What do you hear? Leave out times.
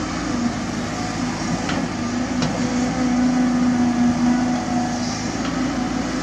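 Cat 320D2 hydraulic excavator's diesel engine running steadily under load as the machine digs, with a few faint knocks.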